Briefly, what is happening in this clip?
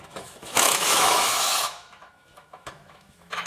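Hand ratchet wrench clicking in quick runs as the bolts holding a fuel tank are undone, with a few knocks of tool on metal between.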